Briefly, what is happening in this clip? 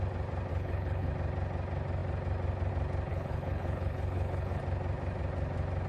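A fishing boat's engine running steadily with a low, even drone.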